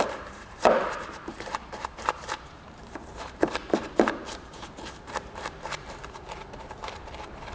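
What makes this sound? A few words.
scrub brush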